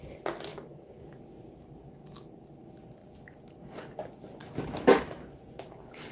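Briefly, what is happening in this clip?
Scattered small sounds of a baby eating soft puffed snacks at a plastic high-chair tray: short knocks and mouth sounds.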